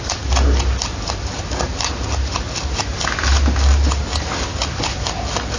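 Stiff nylon brush scrubbing a Nokia button phone's circuit board around the charging port, the bristles flicking off the components in a quick, irregular run of light ticks, several a second. It is the board being cleaned of flux and debris after the port was resoldered.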